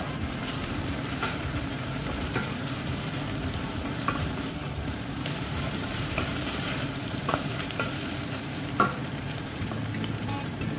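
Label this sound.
frying onions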